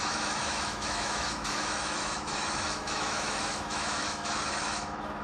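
Gravity-feed spray gun spraying two-pack epoxy primer: a steady hiss of atomising air with brief dips. The hiss cuts off about four and a half seconds in as the trigger is released. A steady low hum runs underneath.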